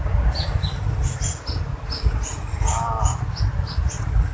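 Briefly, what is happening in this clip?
Outdoor insect buzz, a steady high drone.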